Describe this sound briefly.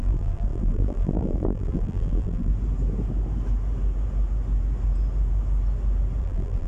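Steady low rumble on a car ferry's open deck: wind buffeting the phone's microphone over the ship's engine noise, with faint voices in the background.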